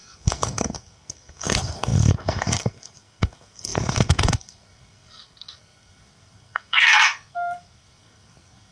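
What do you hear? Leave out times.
A hand rubbing and fumbling on a Myria Senior MY9018 mobile phone close to the microphone, three clumps of scraping and clicks.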